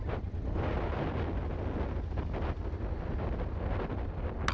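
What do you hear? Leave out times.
Honda Transalp's V-twin engine running at low speed, with heavy rumble and wind buffeting on the microphone.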